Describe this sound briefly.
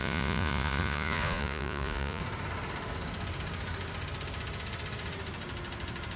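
School bus engine pulling away from a stop.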